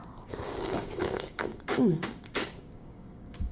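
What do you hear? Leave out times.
Close-up eating sounds: biting and chewing sauce-coated lobster tail meat and a large prawn, with a run of wet smacks and sharp mouth clicks in two clusters.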